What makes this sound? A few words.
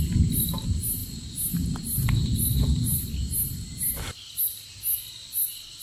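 cricket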